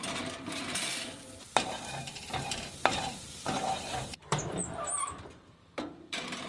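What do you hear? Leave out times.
Wooden spoon stirring and scraping slices of sausage around a hot frying pan, the food sizzling as it fries, with repeated short knocks of the spoon against the pan.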